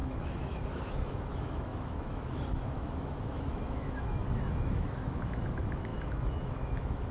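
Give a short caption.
Steady low rumble of wind and distant city traffic on an action camera's microphone high up in the open.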